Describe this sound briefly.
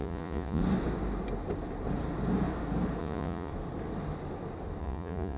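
The air-cooled flat-four engine of a vintage Volkswagen Beetle running steadily at low revs, heard from inside the cabin. A few sharp knocks or clicks stand out above it.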